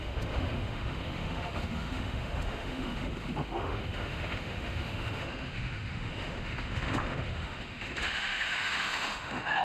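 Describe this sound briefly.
Wind buffeting the microphone on a mountain bike descending a dirt trail, over the rolling noise of the Mongoose Ledge X1's knobby tyres and scattered rattles and clicks from the bike.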